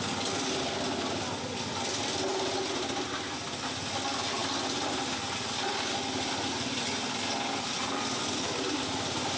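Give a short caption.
A small motor-driven farm processing machine with a feed hopper running steadily, with a dense rattle of material passing through it.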